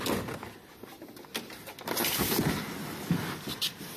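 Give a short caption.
Cardboard shipping carton being lifted up off a washing machine: scattered knocks and thumps of the box with stretches of cardboard scraping and rustling.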